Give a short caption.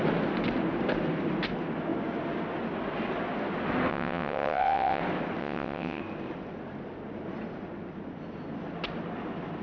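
Car engines revving up as cars pull away and drive off at speed.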